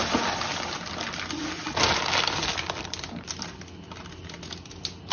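Plastic packaging crinkling and cardboard box flaps rustling as a box of cabinet handles is unpacked, louder about one and a half seconds in, then fading, with a sharp click near the end.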